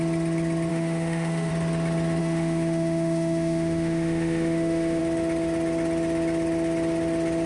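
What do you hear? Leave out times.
A 10-lane facial tissue folding machine running: a loud, steady mechanical hum held at one pitch with its overtones.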